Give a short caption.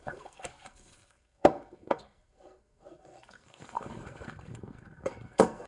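Parboiled rice being drained in a stainless steel colander over the sink: water pouring and dripping through the rice.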